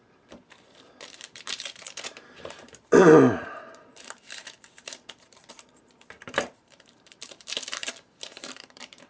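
Foil trading-card pack crinkling as it is handled and cut open with scissors. About two and a half seconds in comes one loud cut that drops in pitch, then a click and more crinkling as the cards are pulled from the wrapper.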